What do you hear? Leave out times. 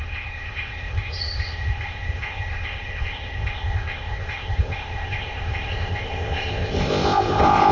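Level-crossing warning bell ringing in steady tones as a freight train's diesel locomotives approach, the rumble rising.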